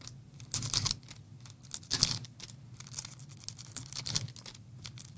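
Trading-card pack wrappers being cut and torn open, faint crinkling and ripping in several short bursts, over a low steady hum.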